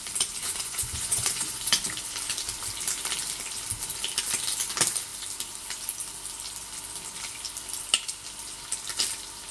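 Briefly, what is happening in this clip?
Thin-cut streaky bacon sizzling and crackling in a non-stick frying pan.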